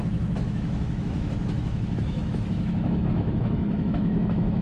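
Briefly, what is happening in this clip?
Passenger train running along the track, heard from an open coach window: a steady rumble and rattle of the coaches, with repeated wheel clicks over the rails and a steady low drone underneath.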